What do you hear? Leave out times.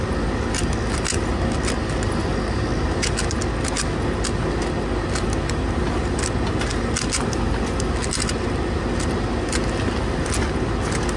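Plastic 3x3 Rubik's cube being turned quickly by hand, its layers making irregular sharp clicks and clacks, over a steady low background rumble.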